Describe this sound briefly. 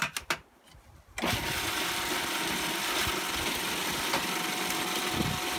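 Food processor: a few clicks and knocks as its lid is handled.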